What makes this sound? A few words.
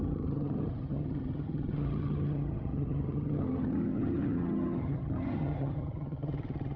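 dirt bike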